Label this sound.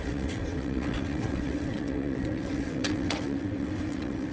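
machine hum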